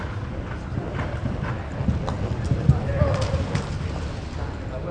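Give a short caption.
Horse's hoofbeats on soft arena dirt during a reining run, with faint voices in the background.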